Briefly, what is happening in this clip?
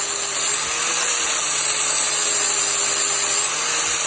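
Angle grinder with a flap disc grinding through the folded edge of a steel car door skin to separate it from the frame.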